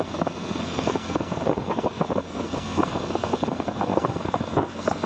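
Motorcycle riding at highway speed: wind buffeting the microphone over a steady engine and road hum.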